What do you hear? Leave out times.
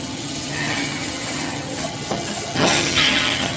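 Steady hiss and a constant low hum from a wrought iron clamping machine running while bars are positioned under its die.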